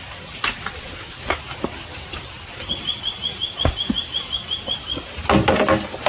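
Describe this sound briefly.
Repeated chirping.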